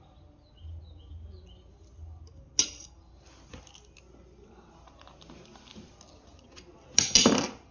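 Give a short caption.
Soft clicks and knocks of a metal fork on a ceramic plate of mango.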